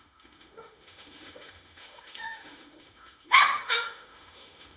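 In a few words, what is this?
puppy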